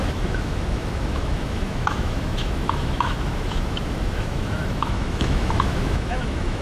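Pickleball paddles striking the hard plastic ball: a string of short, sharp pops at irregular intervals, the loudest about one and a half seconds in, with a few fainter distant ones. A low steady rumble runs underneath.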